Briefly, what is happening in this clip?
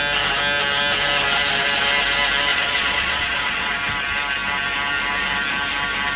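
Braun electric shaver running steadily while it shaves stubble on the chin and upper lip.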